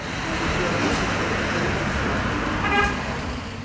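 Street traffic noise from passing cars, with a short car-horn toot about three seconds in.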